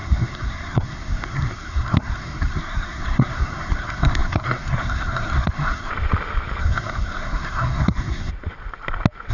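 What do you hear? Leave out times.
Surly Krampus mountain bike ridden over a dirt track.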